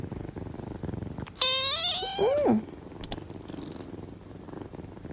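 A tabby-and-white kitten purring while being petted, with one loud meow about one and a half seconds in; the purring continues more faintly afterwards.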